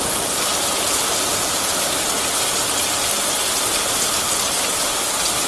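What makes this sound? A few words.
thunderstorm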